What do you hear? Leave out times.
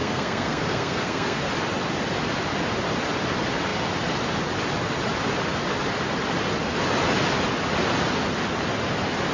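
Waterfall rushing.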